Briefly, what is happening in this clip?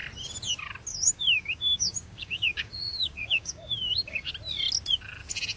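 Magpie-robins singing and calling: a busy stream of quick, varied whistles and chirps.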